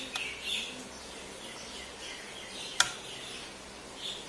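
Birds chirping in the background: a scatter of short, high chirps, with one sharp click about two and a half seconds in.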